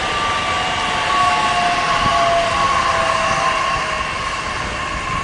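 Bombardier Talent 2 electric multiple unit running along the track, its traction drive whining in several steady tones that slowly sink in pitch, over the rumble of wheels on rail.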